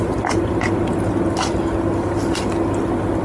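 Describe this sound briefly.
Someone eating instant cup noodles.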